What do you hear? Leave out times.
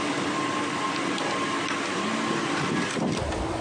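Light clicks and a short scrape of a hand tool on the top of a BMW N54 engine, over a steady mechanical hum.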